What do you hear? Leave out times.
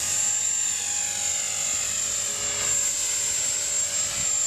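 Electric 450-size RC helicopter (a HobbyKing HK-450 T-Rex clone) running steadily, its motor and gears giving a high whine over the rotor noise. The sound sweeps up and down several times as the helicopter moves low over the pavement.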